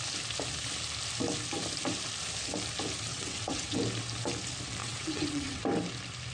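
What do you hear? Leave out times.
Sliced onions sizzling as they fry in hot oil in a kadai, with a spatula scraping and clicking against the pan as they are stirred.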